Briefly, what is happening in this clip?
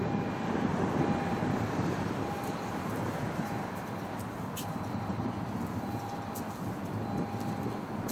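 MBTA diesel commuter train locomotive running close by, a steady low rumble.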